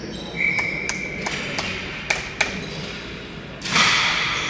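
Ball hockey play in an arena: a run of about six sharp clacks of sticks and ball on the hard court floor, over a steady high tone, then a louder hit with a ringing, echoing tail about three and a half seconds in.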